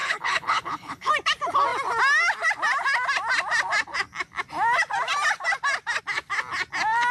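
Several women laughing heartily together, their voices swooping up and down, as a deliberate laughter-therapy exercise.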